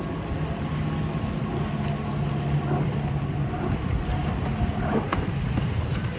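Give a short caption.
Outboard motors of a center-console fishing boat running at speed through choppy water: a steady low drone under a hiss of wind and water.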